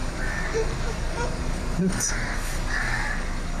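A bird cawing in several short, harsh calls spread across a few seconds.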